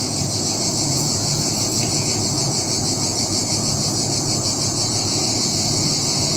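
Steady high-pitched background trill; the yarn and hook make no clear sound of their own.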